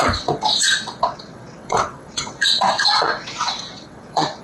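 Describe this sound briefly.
A spoon stirring cocoa powder into icing sugar in a small glass bowl: irregular light scrapes and clinks against the glass.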